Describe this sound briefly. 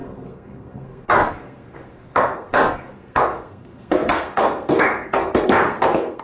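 Slow clap.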